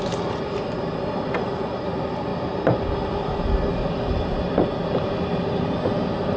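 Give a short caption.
Kitchen knife tapping a cutting board as a stick of butter is cut into cubes: a few sharp, separate taps over a steady hum.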